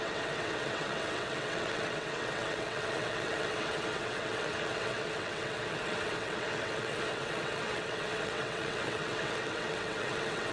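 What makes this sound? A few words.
lathe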